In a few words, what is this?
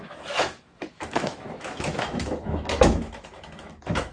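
knocking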